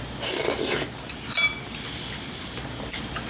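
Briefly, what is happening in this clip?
A man slurping soup broth from a wooden spoon in a few short, noisy sips, with light clinks of the spoon against the ceramic bowl.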